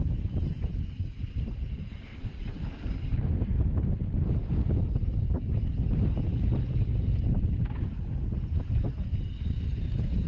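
Wind buffeting the microphone as a mountain bike rolls fast down a dry dirt trail, the tyres crunching over the loose surface, with scattered clicks and rattles from the bike over bumps.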